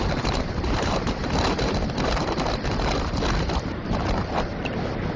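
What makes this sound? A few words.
wind noise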